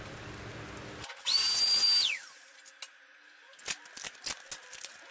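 Hand work on a wall: a short high squeal about one and a half seconds in, dropping in pitch as it stops, then a quick run of sharp light clicks as masking tape is handled and pressed onto the wall.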